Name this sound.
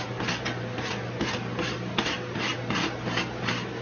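spatula scraping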